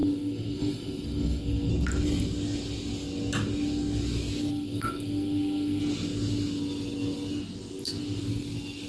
Sound effects > Other
Water drops
23s water dripping sound
dripping, water, drop